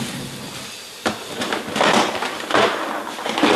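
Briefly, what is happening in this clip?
Trading card pack wrappers crinkling and rustling in irregular spurts as foil card packs are handled and opened by hand.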